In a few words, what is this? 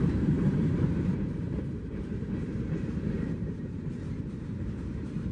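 freight train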